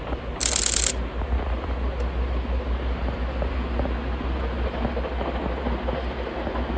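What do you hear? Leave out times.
Wind buffeting the microphone with a steady low rumble, over the distant running of a Ffestiniog Railway train.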